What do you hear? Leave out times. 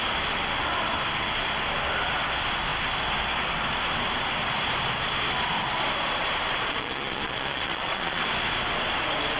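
Steady rushing-water din of an indoor water park hall, with faint echoing voices mixed in.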